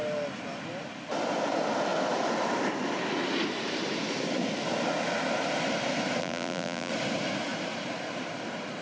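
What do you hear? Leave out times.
Ocean surf.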